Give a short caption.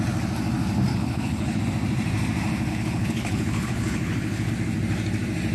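An engine running steadily at one constant speed: an even, low drone that does not change.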